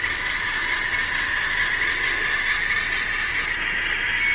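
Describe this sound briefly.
An HO-scale Athearn PRR RS-3's MRC 1820 DCC sound decoder plays a steady diesel engine sound over the low rumble of the model's motor and wheels on the track.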